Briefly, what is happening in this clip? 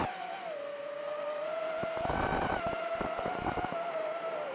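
FPV quadcopter's electric motors and propellers whining as heard from the onboard camera, the pitch wavering up and down with the throttle.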